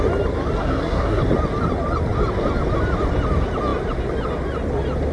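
A bird calling in a rapid run of short, squawking notes, stopping about four and a half seconds in, over a steady low rumble.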